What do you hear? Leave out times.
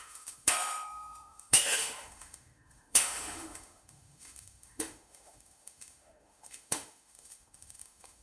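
A metal ladle knocking and scraping against the side of a metal wok while chicken curry is stirred: a dozen or so irregular clanks, a few of them ringing briefly.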